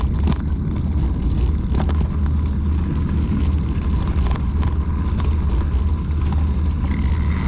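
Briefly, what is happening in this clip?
Wind buffeting the microphone of a camera on a moving mountain bike, a loud steady rumble, with the tyres rolling on a gravel path and scattered clicks and rattles.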